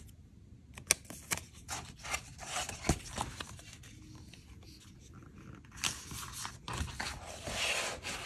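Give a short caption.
Glossy pages of a paperback sticker book being handled and turned by hand: irregular paper rustling and scraping, with sharp taps and flicks.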